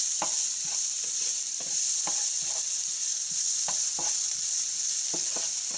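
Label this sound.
frying food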